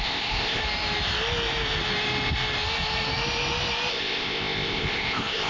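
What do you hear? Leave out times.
Small electric detail sander running steadily on the cured epoxy filler of a sailboat's hull-to-deck joint, knocking down high spots.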